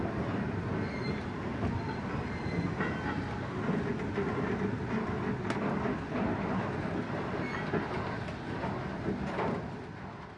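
Loose-coupled goods wagons rolling slowly past on jointed track: steady rumble and clatter of the wheels, with a few brief squeals and a sharp clank about halfway. The sound fades out near the end.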